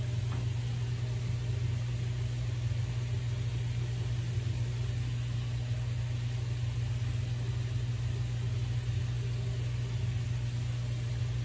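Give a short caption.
Steady low motor hum with a constant airy hiss, unchanging throughout.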